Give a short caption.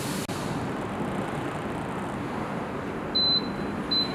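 Air cooler's fan running with a steady rushing airflow noise.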